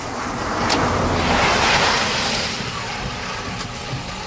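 Wind rushing at the car's open window and over the microphone, swelling to a gust about two seconds in and easing off, over a low rumble.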